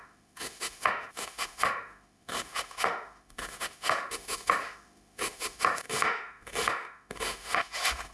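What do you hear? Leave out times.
Chef's knife chopping an onion on a bamboo cutting board.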